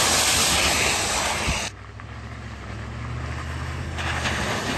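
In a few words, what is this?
pickup truck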